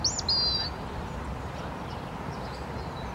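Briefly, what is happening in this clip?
A small bird singing briefly.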